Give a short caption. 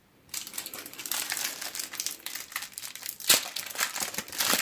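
Foil wrapper of a Panini trading-card packet crinkling as it is handled and torn open.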